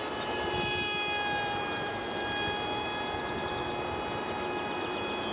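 An ultra-micro RC foam jet's 8mm direct-drive motor and propeller whining steadily in flight, the pitch wavering slightly as it flies.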